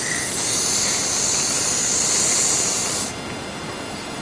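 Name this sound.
aerosol can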